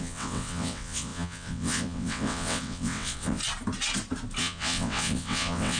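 Puppies scrabbling at and in a cardboard box: irregular, quick scratches, scrapes and clicks of claws and cardboard on a hard floor, with some small low dog sounds mixed in.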